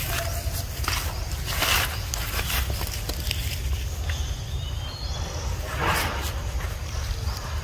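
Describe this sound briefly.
Footsteps and rustling through leaf litter and undergrowth: irregular brief crackles over a steady low rumble.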